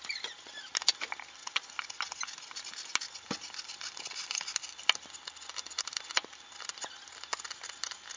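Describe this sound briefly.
Utility knife blade sawing through a polystyrene foam ice box lid: continual scraping and squeaking of the blade in the foam.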